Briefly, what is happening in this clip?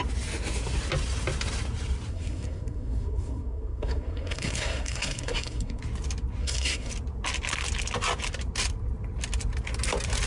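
Handling noises over a steady low hum.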